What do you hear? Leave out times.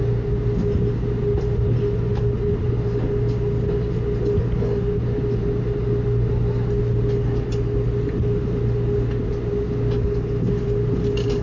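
Amtrak Cascades passenger train running, heard from on board: a steady rumble with a constant hum and scattered light clicks and rattles.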